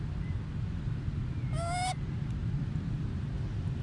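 A macaque gives one short coo call, slightly rising in pitch and lasting about a third of a second, about two seconds in.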